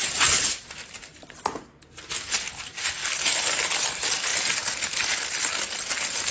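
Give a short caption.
Crinkling of a deli-paper basket liner and clicking of metal tongs as crispy chicken tenders are set into the basket. There are two long stretches of crinkling, with scattered sharp clicks between them.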